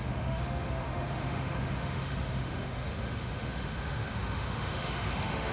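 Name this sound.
tractor engine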